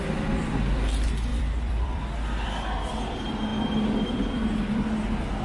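Steady low rumble of road traffic, with a vehicle engine humming on one steady note through the second half. A few faint clicks come about half a second in.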